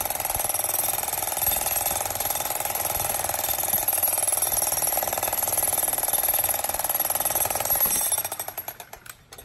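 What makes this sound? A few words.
jackhammer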